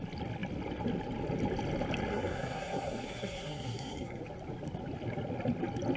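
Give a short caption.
Scuba diver breathing through a regulator underwater.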